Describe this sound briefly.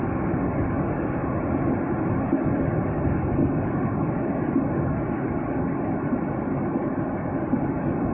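Heavy hailstorm: a loud, steady roar of hailstones and rain pelting the ground, with a few sharper hits standing out here and there.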